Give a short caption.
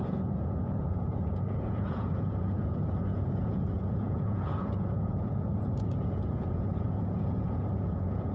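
Steady drone of a car's engine and tyres heard from inside the cabin while driving on a wet road.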